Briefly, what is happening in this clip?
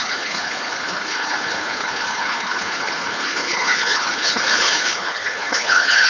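Go-kart engine running under throttle as the kart laps.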